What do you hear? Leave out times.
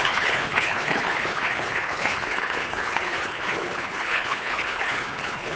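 Audience applauding in a concert hall.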